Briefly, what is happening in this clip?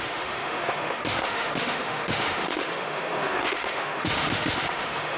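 Aerial firework shells bursting in rapid succession.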